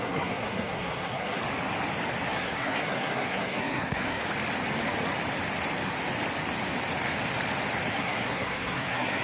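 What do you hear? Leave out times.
Shallow stream water rushing and splashing steadily over rock slabs and small cascades at the top of a waterfall.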